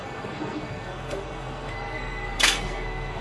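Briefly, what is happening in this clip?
Scattered light clicks and taps of metal parts and a small screwdriver as a sheet-metal cover is fitted and screwed onto a chartplotter's chassis.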